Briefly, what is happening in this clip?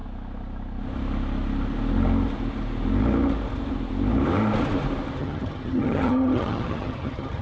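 Porsche Cayenne Coupe's 3.0-litre V6 heard at the exhaust, starting with a flare and holding a high, steady cold-start idle.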